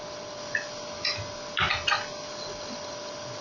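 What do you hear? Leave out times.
Computer keyboard keystrokes clicking in a few short clusters with pauses between, over a faint steady hum.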